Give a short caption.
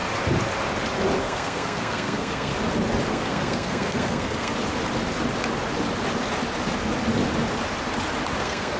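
Steady rain falling, an even continuous hiss with a few sharper drop ticks here and there.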